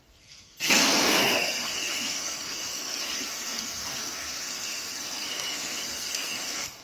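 Aerosol spray-paint can hissing in one long spray of about six seconds as it paints a plastic BMX wheel. It starts about half a second in, loudest at first, then steady, and stops shortly before the end.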